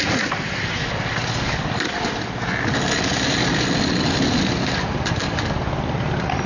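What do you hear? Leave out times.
Skateboard wheels rolling on concrete and paving, with several sharp clacks of the board popping and landing on tricks.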